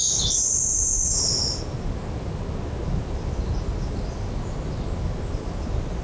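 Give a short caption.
Songbirds calling.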